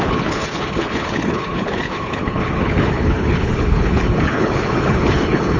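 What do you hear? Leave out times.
Passenger coaches of a steam excursion train rolling past close by: a steady rumble and clatter of steel wheels on the rails, with faint high-pitched wheel squeal over it.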